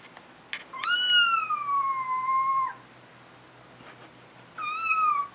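High-pitched cat meows: one long drawn-out meow that slowly falls in pitch, starting about half a second in, and a short meow near the end. A few sharp clicks come just before the long meow.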